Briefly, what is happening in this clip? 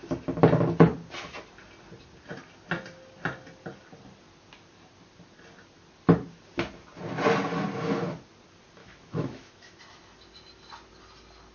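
Hands handling a 1913 Märklin toy steam engine with a copper boiler on a black metal base.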